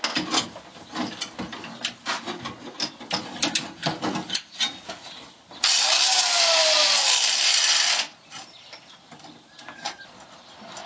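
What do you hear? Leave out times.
Metal tools clattering and knocking as an angle grinder is worked into a tight spot.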